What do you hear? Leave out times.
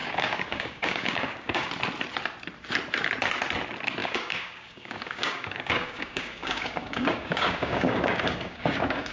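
Crinkling and rustling, like paper or plastic being handled, with many sharp taps and clicks.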